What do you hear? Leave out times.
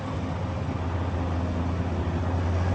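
Heavy excavator at work: its engine runs with a steady deep drone.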